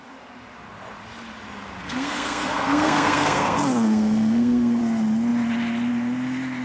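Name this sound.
rally car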